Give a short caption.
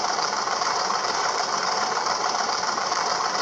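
A DCC sound decoder in a Bachmann model of diesel locomotive 10001 plays its diesel engine sound through the model's small speaker: steady running with a rattle.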